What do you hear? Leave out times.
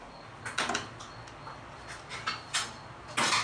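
Scattered light clicks and knocks of small hand tools and a circuit board being handled on a tabletop, such as flush-cutting pliers picked up and set down. There are about eight separate knocks.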